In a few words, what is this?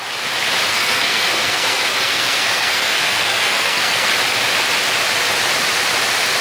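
stream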